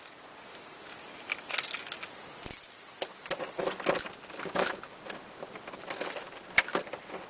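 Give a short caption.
A bunch of keys on a ring jangling and clinking in the hand in irregular bursts while keys are tried one after another in a doorknob lock.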